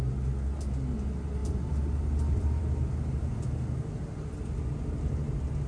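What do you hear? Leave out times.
Transfer coach's engine running, heard from inside the passenger cabin.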